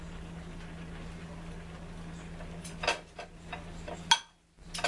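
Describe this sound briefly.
Knife and fork scraping and clicking against a plate as a roasted turkey breast is cut into small slices, in short irregular strokes. A steady low hum runs underneath.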